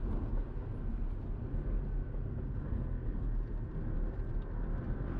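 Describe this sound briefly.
Porsche 718's engine and tyre noise heard from inside the cabin while driving.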